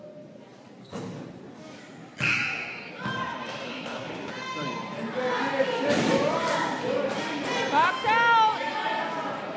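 Basketball game in a reverberant gym: a few sharp thuds of the ball and players, the loudest about two and a half seconds in, then spectators shouting and calling out over the play, with one drawn-out rising-and-falling cry near the end.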